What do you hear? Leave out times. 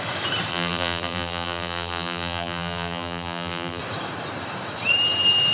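Steam cog locomotive approaching.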